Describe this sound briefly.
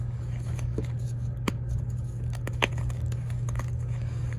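Dyed gym chalk being crushed and crumbled by hand in a bowl: continuous soft crunching and crackling with scattered sharp snaps as chunks break, a few louder ones late on. A steady low hum runs underneath.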